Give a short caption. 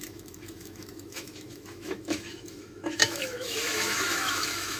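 Chicken yakhni ladled from a pot onto a plate: a metal ladle knocks and clinks against the pot and plate several times.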